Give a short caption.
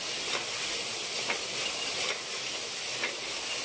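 Circular sock-knitting machines running: a steady high-pitched hiss with frequent small irregular clicks from the needles and cams.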